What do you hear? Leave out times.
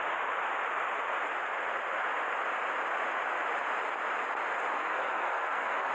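Mountain stream running over rocks through small riffles: a steady, even rush of water.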